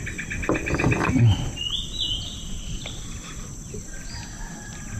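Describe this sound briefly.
Riverside forest ambience.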